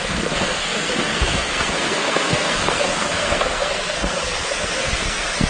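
A stream running: a steady, even rush of flowing water.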